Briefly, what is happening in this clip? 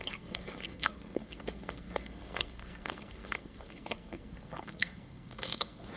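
Close-up chewing of crisp fried khinkali dough.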